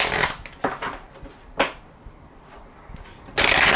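Crystal Mandala oracle deck being shuffled by hand: a few brief card sounds in the first two seconds, then a louder run of shuffling near the end.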